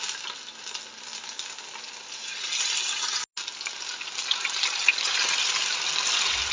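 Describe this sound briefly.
Masala-coated chicken pieces sizzling as they fry in hot coconut oil in a pan.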